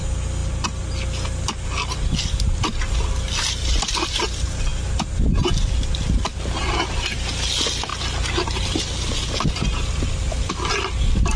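Digging into a snake burrow with a long-handled spade: irregular scrapes, knocks and crackles as the blade works through dry soil, roots and twigs, with earth being pushed and tossed aside.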